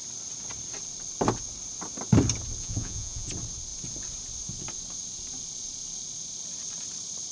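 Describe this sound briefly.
Steady, high-pitched insect chorus. Over it, a few dull knocks.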